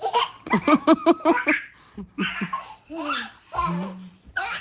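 A child laughing: a quick run of short ha-ha bursts about a second in, then more broken laughter.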